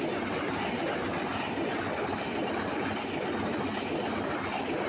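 Passenger train coaches passing close by at speed: a loud, steady noise of steel wheels running on the rails.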